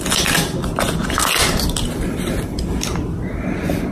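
Small wet-wipe sachet from a screen-protector kit being torn open and crinkled by hand, with two short bursts of crackling about a half and one and a half seconds in.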